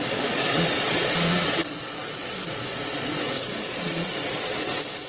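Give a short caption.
Metallic tinsel streamers of a cat wand toy rustling and crinkling as the toy is swished and batted at, with light, irregular ticks and jingles.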